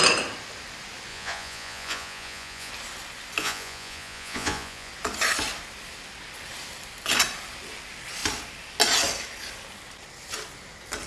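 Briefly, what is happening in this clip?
Metal spoon stirring grated carrots in a wok, sugar being mixed through, with irregular clinks and scrapes of the spoon against the pan over a low steady hiss of the cooking carrots.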